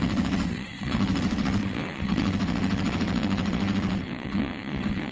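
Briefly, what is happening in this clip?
JYL-A5-1 CNC leather punching machine's punch needles stamping holes through leather at high speed.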